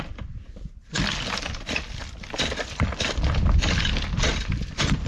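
Hard objects knocking and cracking: a run of sharp knocks over a rough scraping noise, with a low rumble coming in about halfway through.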